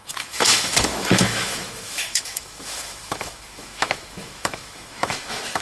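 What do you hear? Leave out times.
Papers rustled and set down with a few knocks on a desk as a man gets up.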